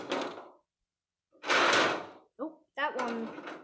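Die-cast toy cars rolling across the bottom of a sheet-metal tray: two runs of about a second each, one at the start and one about one and a half seconds in, each a rushing rattle that fades out.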